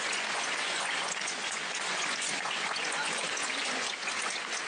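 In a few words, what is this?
applause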